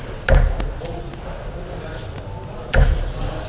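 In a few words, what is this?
dartboard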